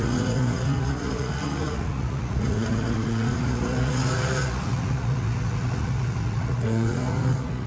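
Porsche 996's 4.0-litre flat-six, a stage-two Flat Six Innovations build, pulling hard under acceleration, heard from inside the car. The engine note climbs in pitch and drops back at each upshift, several times over.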